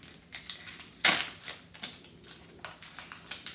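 Foil wrapper of a Pokémon card booster pack crinkling as it is picked at and torn open by hand, with one louder crackle about a second in.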